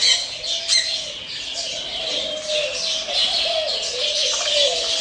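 Caged birds chirping in quick high notes, over a low, wavering coo of doves that runs on without a break.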